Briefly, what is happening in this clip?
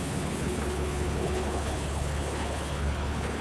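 Vehicles pulling uphill close by.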